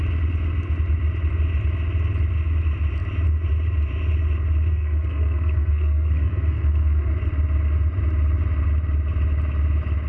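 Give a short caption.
Yamaha motorcycle cruising at a steady speed on a rain-wet road: a steady, loud low rumble of engine and riding noise.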